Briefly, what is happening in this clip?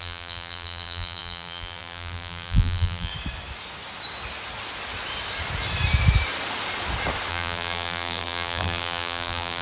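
Small birds chirping in a redwood forest.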